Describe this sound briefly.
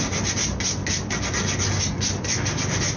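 Hand sanding of a carved wooden bird head held in a vise, smoothing out notches cut under the head.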